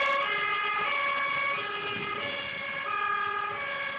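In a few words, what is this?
siren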